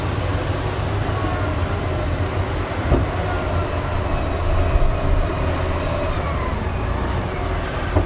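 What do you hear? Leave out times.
Heavy earthmoving machinery running with a steady low engine rumble, broken by a few sharp knocks.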